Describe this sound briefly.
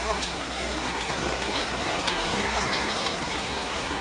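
Steady outdoor background noise with low rumble, and a few faint bird chirps.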